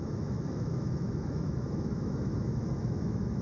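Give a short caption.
Steady cabin roar inside an Embraer E190 on approach: its two GE CF34-10E turbofan engines and the airflow over the fuselage, heard from a window seat, loud and even.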